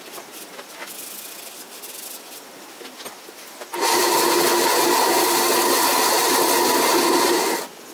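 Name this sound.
lathe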